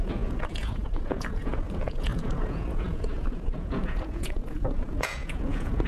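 Close-miked chewing of a mouthful of soft chocolate cake: a steady run of wet, sticky mouth clicks and smacks.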